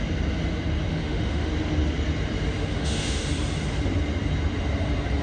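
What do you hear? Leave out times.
Aurizon diesel freight locomotives hauling empty coal wagons.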